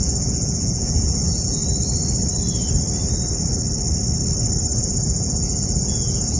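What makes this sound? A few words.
crickets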